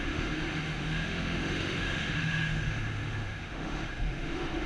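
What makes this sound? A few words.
dirt bike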